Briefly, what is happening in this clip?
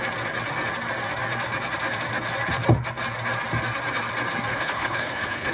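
Roller inductor of an MFJ-969 antenna tuner being hand-cranked down to zero, its minimum inductance: a steady mechanical whirr.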